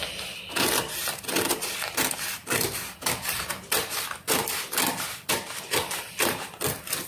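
Scissors snipping through a paper skirt pattern, a run of quick cuts at about three a second, starting about half a second in.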